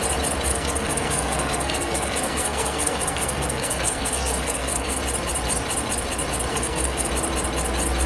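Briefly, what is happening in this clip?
Model Stirling engine with a glass power cylinder and brass flywheel running steadily, its crank and linkage making a rapid, even ticking rattle.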